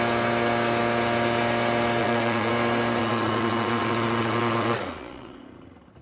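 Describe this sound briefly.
Stihl leaf blower's two-stroke engine at locked full throttle.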